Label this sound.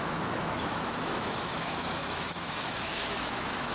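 trolling motor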